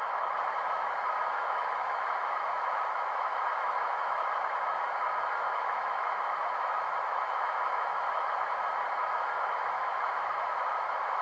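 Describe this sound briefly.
Steady idling diesel engine sound of a Class 156 model from its DCC sound decoder, played through the model's small onboard speaker: an even, unchanging hum with no deep bass.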